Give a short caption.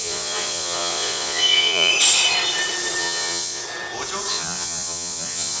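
Tobu 100 series Spacia electric train creeping in to stop at a platform, its wheels squealing in several high-pitched squeals that come and go over a steady hiss.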